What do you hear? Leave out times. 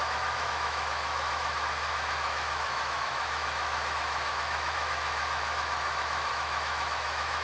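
2006 Yamaha Roadliner's 1854 cc air-cooled V-twin idling steadily, with an even, unchanging beat.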